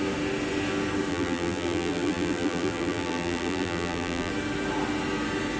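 ATC CNC router with a 4-axis swinging spindle running while it machines a curved wooden workpiece; the spindle gives a steady whine over a constant mechanical noise.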